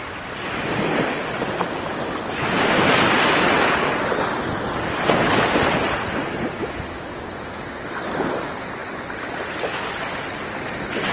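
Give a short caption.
Small waves breaking and washing up a flat sandy beach.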